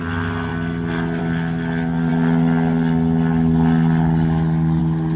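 Small propeller airplane passing low overhead: a steady engine drone that builds to its loudest midway, then eases slightly.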